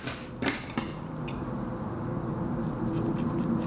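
Scissors snipping through the ends of wig hair: several sharp snips in the first second and a half, then fainter ones, over a steady background noise.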